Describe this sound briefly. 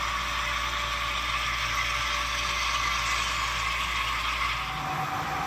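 HO scale model diesel locomotive's sound decoder playing a steady diesel engine sound through its small speakers, over the rolling rumble of a long train of model intermodal cars on the track.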